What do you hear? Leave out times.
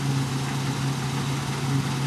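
A steady motor hum: one constant low tone with an even hiss over it, unchanging in pitch or level.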